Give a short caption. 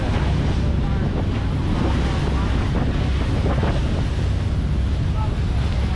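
Wind buffeting the microphone over the steady rush of water and spray from a fast-moving small boat cutting through choppy sea.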